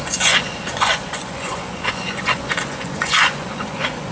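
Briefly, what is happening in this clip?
Close-up biting and chewing of crispy battered fried fish and chips.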